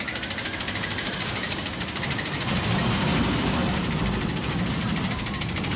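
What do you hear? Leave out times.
Steel roller coaster train rumbling along its track.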